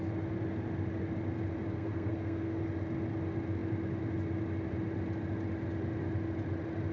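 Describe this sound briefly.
Cockpit noise of a Cessna Citation twin-turbofan business jet in flight.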